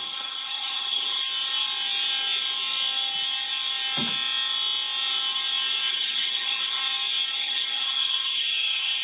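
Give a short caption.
Fire alarm horns, among them a Wheelock MT-24-LSM horn-strobe set to continuous horn, sounding a steady, harsh, buzzing tone.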